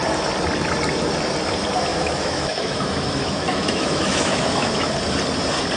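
Beef pieces sizzling and bubbling in hot oil in a large aluminium pot, a steady hiss: the meat is being fried (bhuna) after its cooking water has boiled off. A ladle stirs through it in the second half.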